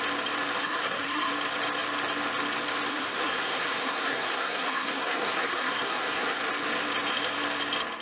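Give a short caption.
Drill press running steadily with a 1-inch Forstner bit cutting into a plywood hub to enlarge its centre hole.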